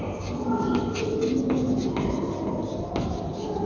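Chalk writing on a chalkboard: a run of short scratches and taps as a line of words is written, fainter than the teacher's voice around it.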